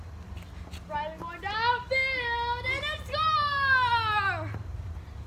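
Children's voices calling out in long, drawn-out cries that rise and fall, from about half a second in until near the end, over a steady low hum.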